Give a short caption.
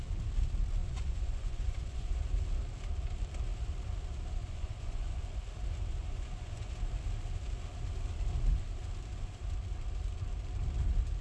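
Inside the cabin of a Tesla Model X, an electric car, driving on a rain-soaked road.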